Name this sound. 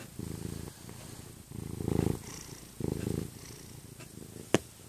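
cat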